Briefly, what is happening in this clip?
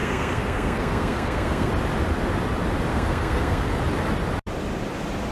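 Steady rushing of a river in flood, fast turbulent floodwater churning along the bank.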